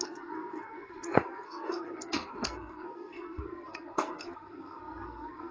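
Close chewing and mouth sounds of people eating rice and chicken curry by hand, with scattered sharp clicks, the loudest about one and a half seconds and four seconds in.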